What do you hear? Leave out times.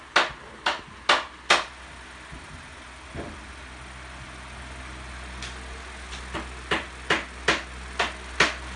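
KDK W40Y 16-inch wall fan running with a steady low motor hum.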